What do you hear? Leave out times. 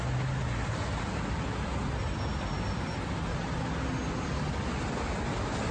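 Diesel transit and coach buses running and moving through traffic, with a steady low engine rumble.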